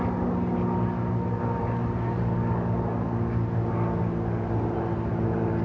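A steady engine or motor drone: a low hum with several held tones above it that shift slightly in pitch.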